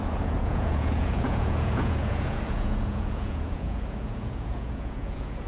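A motor vehicle passing close by: a low engine hum and road noise that build over the first couple of seconds, then fade away.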